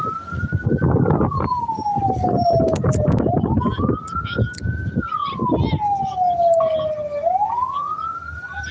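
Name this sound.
siren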